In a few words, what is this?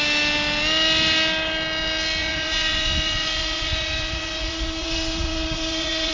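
RC paramotor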